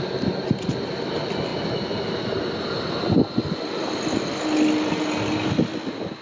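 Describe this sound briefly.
A rail vehicle passing, its steel wheels squealing high on the rails over a steady running noise.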